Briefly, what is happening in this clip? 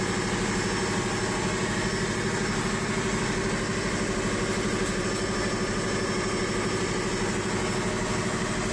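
Steady, loud drone of running ship's engine-room machinery, heard inside the opened crankcase of the main engine, which is itself stopped for inspection.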